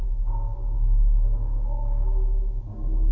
Ventspils, Latvia, artillery correction tower
The stairs in arlillery correction tower. Recorded with geophone.
Kurzeme, Latvija